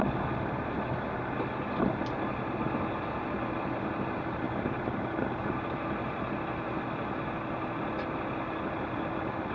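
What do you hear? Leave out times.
A semi-truck's diesel engine running as heard from inside the cab while the truck moves slowly.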